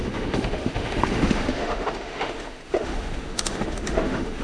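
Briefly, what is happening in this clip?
YT Capra Core 3 MX mountain bike ridden downhill on a trail: tyres rolling over dirt and rock, with sharp knocks and rattles from the bike over bumps, and wind noise on the microphone.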